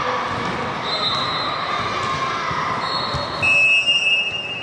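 Referee whistles blowing at different pitches over the steady din of a large sports hall; the loudest blast starts about three and a half seconds in and lasts over a second.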